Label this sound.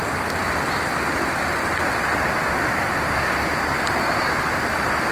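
ambient noise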